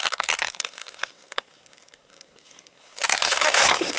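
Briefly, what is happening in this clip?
Shoes crunching and crackling over a frosted, icy surface, in irregular bursts with quiet gaps between.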